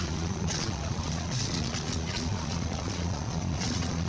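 Steady low wind rumble on the microphone, with a few brief faint rustles scattered through it.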